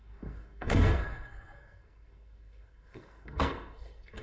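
Car door of a 1992 Daimler Double Six Series III shut with one loud, solid thunk about half a second in. Two lighter knocks follow near the end, like the door latch and handle being worked.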